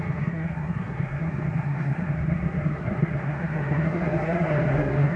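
Steady low mechanical hum and rumble, even throughout, with a few faint short tones near the end.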